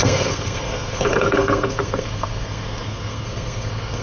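Soldering iron being handled in and out of its coiled-spring stand: a single faint knock just after the start, then a short run of small metallic clicks and rattles about a second in.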